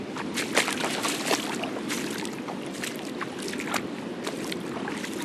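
Feet wading through ankle-deep water on a reef flat, making small irregular splashes and drips, over a steady wash of distant surf.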